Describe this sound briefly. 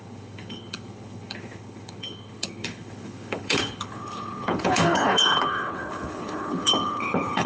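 Chime-like ringing at several pitches.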